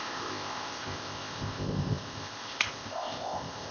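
Wind rumbling on the microphone, loudest about halfway through, then a single sharp crack of a cricket bat striking the ball, followed by brief distant shouts from the players.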